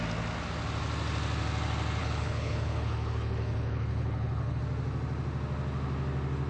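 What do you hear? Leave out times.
A tractor engine running steadily as it drives a water pump.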